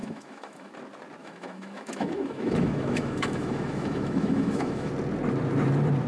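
MAN G90 truck's diesel engine cranked and catching about two seconds in, with a sharp clack as it fires, then running steadily, heard from inside the cab.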